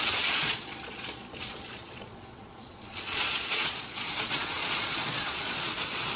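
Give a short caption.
Drill spinning a dryer-vent cleaning brush on flexible rods inside an aluminium foil dryer hose, the brush scrubbing lint from the hose walls.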